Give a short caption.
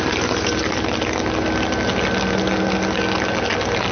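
Steady rain falling on wet paved ground and foliage, a continuous hiss of drops.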